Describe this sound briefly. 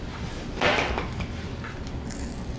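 Scissors cutting strips of pulled sugar, six crisp snips at irregular intervals.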